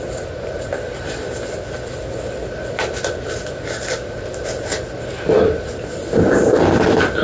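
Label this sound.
fabric rustling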